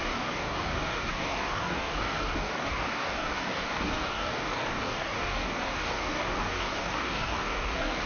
Soundscapes > Nature
A recording of water flowing through a stream at Wolseley Nature reserve.
flowing, field, birds, nature, wildlife, reserve, ambience, recordings, water, stream